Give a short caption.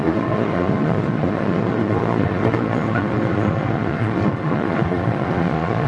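A JR West 117 series 100-subseries electric train running, heard from inside the car.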